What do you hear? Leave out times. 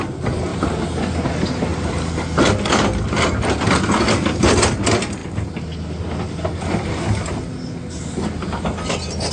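Excavator diesel engine running steadily while grading.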